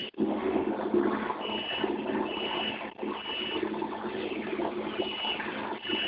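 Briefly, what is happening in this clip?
Steady outdoor rumble of idling emergency vehicles.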